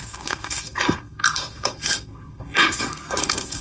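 Small plastic zip bag of square resin drills and plastic storage containers being handled: a few scattered light clicks and crinkles, the sharpest just before three seconds in.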